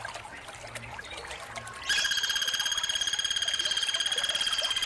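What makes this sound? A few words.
woodpecker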